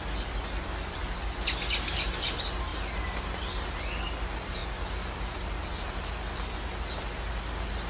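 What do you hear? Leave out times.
Outdoor nature ambience: a steady rushing hiss like rain or running water.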